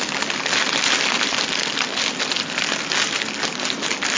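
Packaging crinkling and rustling as it is handled by hand, a dense run of small crackles.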